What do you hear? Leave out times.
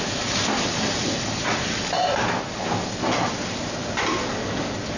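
Sea bass fillet sizzling as it pan-sears in coconut oil in a frying pan over a gas burner, with scattered clinks of metal tongs and utensils against the pan and tray.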